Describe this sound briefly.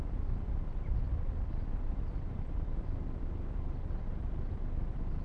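Steady wind rumble and hiss on a quadcopter camera's microphone, with the motors stopped.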